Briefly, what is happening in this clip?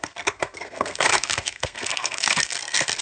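Trading cards and foil pack wrappers being handled by hand: irregular rustling, crinkling and tearing, with sharp clicks of card edges.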